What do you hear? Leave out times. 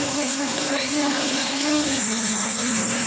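A power tool's electric motor running steadily in several short edited clips, its pitch wavering and dipping as it takes load.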